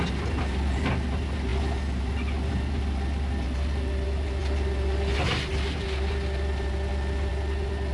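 JCB 3DX backhoe loader's diesel engine running steadily, heard from inside the cab while the backhoe loads soil into a tipper truck. A few brief knocks sound over it, the strongest about five and a half seconds in.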